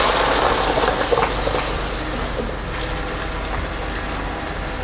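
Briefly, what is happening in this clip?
Hot water poured from a glass measuring jug into a hot wok of pan-fried fish bones and ginger.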